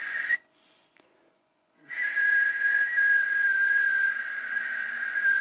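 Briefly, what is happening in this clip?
A man whistling long, steady, high notes through his lips: a brief note.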